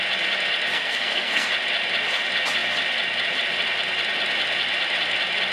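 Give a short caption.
Sound-equipped HO scale EMD F7A model diesel locomotive standing still with its prime mover sound idling steadily through the model's small onboard speaker.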